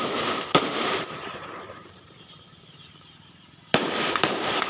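Fireworks rockets going off: a sharp crack followed by a second crack and about a second of hissing rush. The pattern comes near the start and again about four seconds in.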